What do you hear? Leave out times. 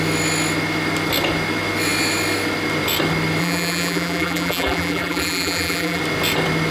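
Jones and Shipman 540 surface grinder grinding a thin steel vise jaw under flood coolant: a steady motor and wheel hum.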